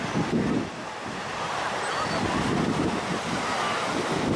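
Lake Michigan surf washing onto a sand beach, with gusts of wind buffeting the microphone.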